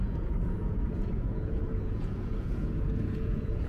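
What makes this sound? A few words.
rumble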